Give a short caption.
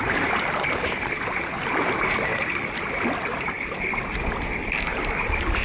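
Thin new skim ice at a freezing lake's edge hissing and tinkling as small waves lap against it and break it up, with many small ticks and crackles.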